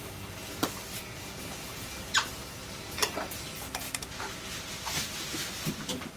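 Cleaning noises at a wooden counter as it is wiped down with a cloth: quiet rubbing, with a few short, scattered clicks and squeaks.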